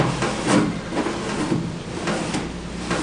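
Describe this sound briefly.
Cloth rag rubbing over a wooden MDF box to wipe off excess bitumen, with a few short, louder scuffs as the box is handled on the table.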